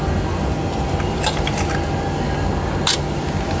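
Steady low machinery hum with a faint thin whine above it. A few light clicks come about one and a half seconds in, and one sharper click near the end, from objects being handled.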